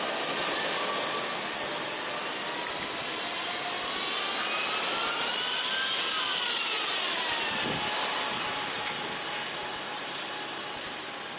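Road-traffic noise close behind a lorry in city traffic: a steady rush of noise under an engine whine. About a third of the way in the whine rises in pitch over a couple of seconds, falls back, then settles to a steady tone.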